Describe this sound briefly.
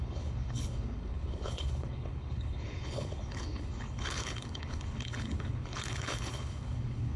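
Thin plastic bag crinkling and rustling in short bursts as it is opened and a clump of dahlia tubers is pulled out.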